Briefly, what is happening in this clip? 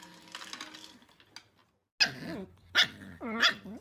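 Puppies yipping and barking.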